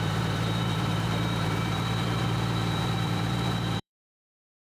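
Fire engine's motor running steadily, with a steady high whine above the low engine note. It cuts off suddenly about four seconds in.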